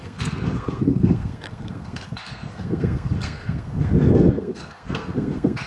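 Footsteps on a wet, muddy grass path, heard as a series of low, uneven thuds about once a second.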